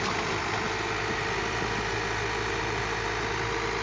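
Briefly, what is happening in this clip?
Komatsu PC71 mini excavator's diesel engine running steadily while the boom and bucket are worked.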